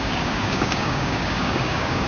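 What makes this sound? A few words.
ambience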